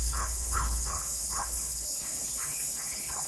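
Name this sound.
frogs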